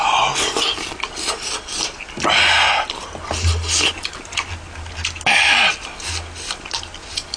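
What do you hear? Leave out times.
A man eating spicy tteokbokki (Korean rice cakes in red chili sauce) with chopsticks: wet chewing, and several short, loud slurps as he sucks the sauced rice cakes into his mouth, among small clicks.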